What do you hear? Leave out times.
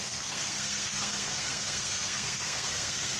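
Steady rain falling on wet paving and puddles.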